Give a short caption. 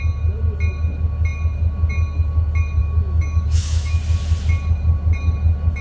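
Diesel locomotive Great Northern 325, in Burlington Northern green, pulling a passenger train slowly past at close range. Its engine's pulsing rumble grows louder as it draws near.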